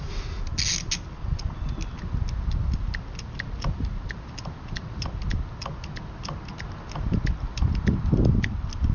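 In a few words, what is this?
cable cutter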